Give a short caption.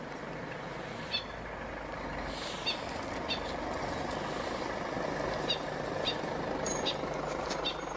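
Steady rumble and hiss of a vehicle's engine running at idle, with short, sharp, high ticks at irregular intervals.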